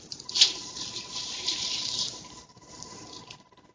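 Wet squelching and dripping as hands squeeze the juice out of crushed mongray (radish seed pods) in a mortar, fading away about two and a half seconds in.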